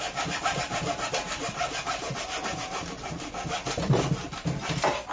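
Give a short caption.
Hand saw with a thin flexible blade cutting off a wooden dowel pin flush with a table-frame joint: fast back-and-forth strokes.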